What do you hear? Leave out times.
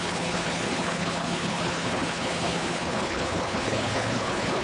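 Steady din of a recycling sorting line's machinery: conveyor belts and sorting equipment running continuously.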